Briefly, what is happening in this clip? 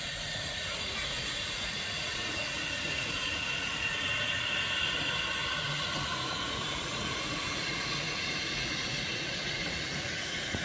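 1941 Andrew Barclay saddle tank steam locomotive running into the platform with its train, steam hissing over the rumble of wheels on rail.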